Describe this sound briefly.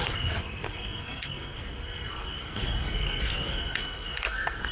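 Grey heron chicks' begging calls.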